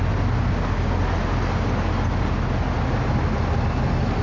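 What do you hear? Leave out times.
A Corvette Sting Ray convertible's engine running at a low, steady idle as the car creeps slowly past, over steady background street noise.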